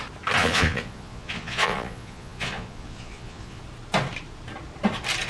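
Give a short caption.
Kitchen handling sounds while baking cookies: an irregular string of knocks, clicks and short scraping rustles from doors and bakeware being moved.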